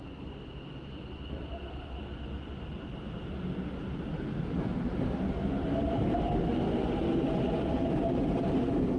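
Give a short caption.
Tokyo Metro 10000 series subway train pulling out of the station.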